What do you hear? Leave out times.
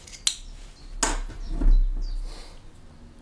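Handling noise as a plastic clip-on microscope lens is fitted onto a plastic iPhone case by hand. There is rubbing and scraping with a few sharp clicks and knocks.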